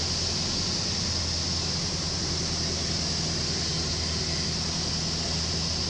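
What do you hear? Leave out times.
Van's RV light aircraft's piston engine and propeller droning steadily, heard from inside the cockpit with a steady hiss of wind.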